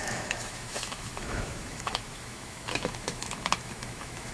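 Fingers handling a small plastic action figure and its display stand: a few faint, scattered light clicks and taps of plastic.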